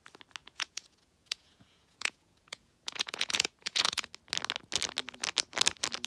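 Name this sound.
plastic packet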